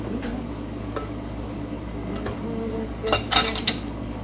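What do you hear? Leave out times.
Knocks and clinks of plantains and a kitchen knife being set down on a ceramic plate.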